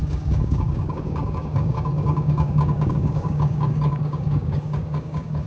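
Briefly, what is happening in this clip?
Trabant Kübel's two-cylinder two-stroke engine idling steadily.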